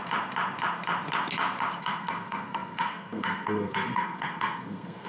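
Kitchen knife chopping garlic on a wooden cutting board: a quick, uneven run of about twenty knocks, four or five a second, that stops near the end.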